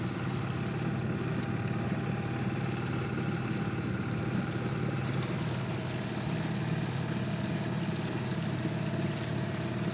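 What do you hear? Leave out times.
Outboard motor of an inflatable boat running steadily under way.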